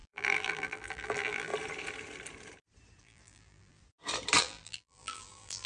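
A run of short cooking sounds cut together. First a stretch of splashing water in an aluminium pressure cooker of soaked chickpeas and black-eyed peas. Then a few sharp metal clinks, the loudest moment, and a faint sizzle of oil in a steel kadai near the end.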